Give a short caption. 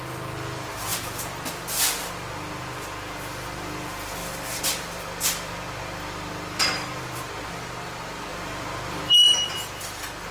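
Scattered knocks and clinks of metal tools and exhaust parts being handled, over a steady low hum.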